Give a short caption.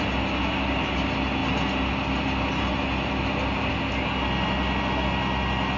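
Heavy truck engine running steadily in a low drone.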